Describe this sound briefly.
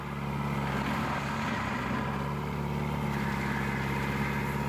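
Lamtrac LTR6125 forestry mulcher running steadily, its engine and Denis Cimaf mulching head working.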